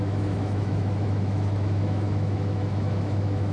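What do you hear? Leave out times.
Steady running sound of a train heard from its front cab: a strong low hum with a few fainter steady tones over an even rolling noise, unchanging in level.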